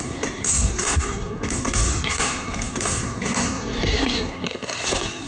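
Irregular light clicks and knocks, about a dozen over a few seconds, with no even rhythm.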